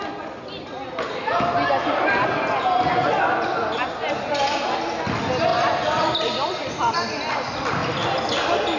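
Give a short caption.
Basketball game sounds in a echoing gymnasium: a ball bouncing on the hardwood floor and indistinct voices of players and spectators calling out.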